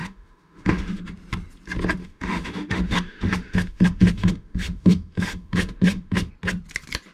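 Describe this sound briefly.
A hand brushing drill shavings off a plastic kayak deck in quick rubbing sweeps. A few separate swipes come first.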